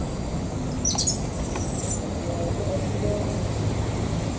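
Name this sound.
monkey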